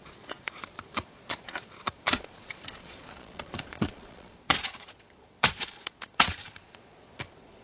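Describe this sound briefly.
Small wood campfire crackling and popping.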